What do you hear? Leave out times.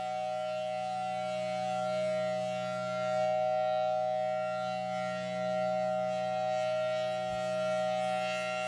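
Federal Sign & Signal Thunderbolt 1000T civil-defense siren sounding its steady alert.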